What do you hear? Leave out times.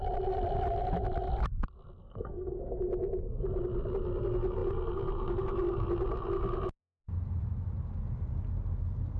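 Electric trolling motor whining as heard through an underwater camera.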